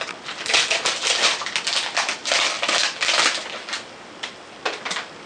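Thin clear plastic wrapping crinkling and rustling as it is pulled off a new tablet: a quick irregular run of crinkles for about three seconds, then a few single rustles near the end.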